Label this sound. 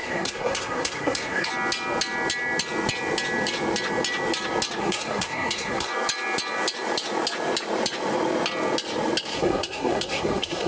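wok spatula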